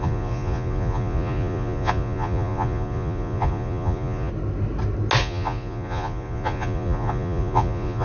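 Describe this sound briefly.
A thin metal pry blade working along the edge of a Samsung Galaxy Tab S2's back cover, giving scattered small clicks and ticks with a few sharper snaps.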